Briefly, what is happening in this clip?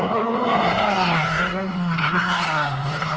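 Nissan Silvia S15 drifting.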